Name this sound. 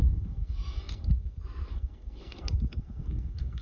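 footsteps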